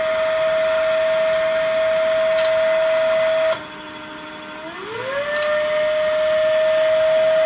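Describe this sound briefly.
The SP-668 UHF antenna filter's stepper motor is turning the variable capacitors through the gear train to set the filter frequency.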